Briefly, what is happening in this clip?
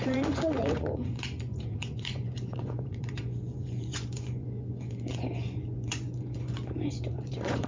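Crinkling and rustling of things being handled, with short tearing sounds of tape pulled from a roll for labelling belongings, as scattered small clicks and rustles.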